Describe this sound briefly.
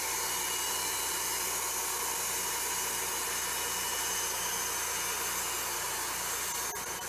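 Wood-Mizer hydraulic portable band sawmill running, its engine holding a steady speed as the band blade cuts lengthwise through a log.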